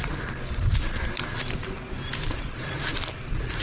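Footsteps on dry eucalyptus leaf litter: irregular crunches and crackles of leaves and bark underfoot.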